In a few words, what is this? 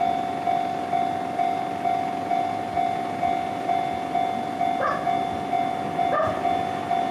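railway crossing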